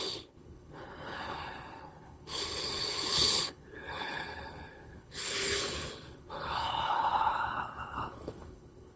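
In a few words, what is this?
breathing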